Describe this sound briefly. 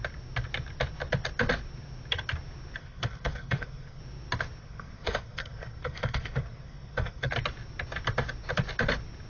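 Computer keyboard being typed on in irregular runs of keystrokes, over a faint low hum and a thin steady high-pitched tone.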